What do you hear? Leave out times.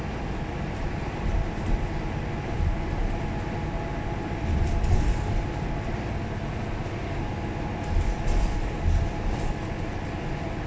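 Mercedes-Benz O530 Citaro Facelift city bus heard from inside while underway: a steady drivetrain hum with a faint whine over low road rumble. It swells in loudness now and then, with scattered light rattles and clicks.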